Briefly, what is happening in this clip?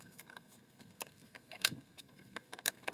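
Plastic door trim clips on a Ford Ranger PXIII clicking and rattling as a small trim piece is worked loose and clipped back in.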